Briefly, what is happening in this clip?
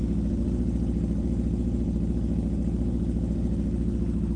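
Aprilia RSV4 Factory V4 engine idling steadily through an SC-Project carbon slip-on exhaust, warming up after a cold start.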